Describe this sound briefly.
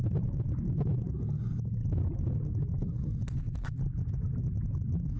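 Loud, steady low rumble of water against a submerged camera, heard muffled underwater, with scattered faint clicks.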